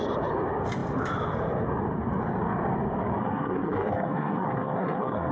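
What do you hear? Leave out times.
Saab J35J Draken's Volvo RM6C turbojet heard in flight during a display pass: a loud, steady rumble.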